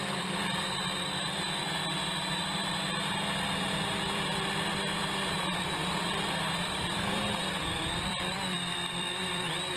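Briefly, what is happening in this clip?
Hexacopter's six electric motors and propellers whining steadily, heard from the camera mounted on the craft.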